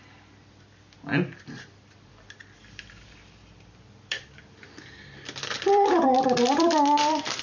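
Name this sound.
cardboard box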